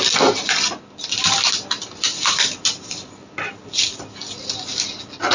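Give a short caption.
Scissors snipping through brown pattern paper, a run of quick crisp cuts with paper crackle.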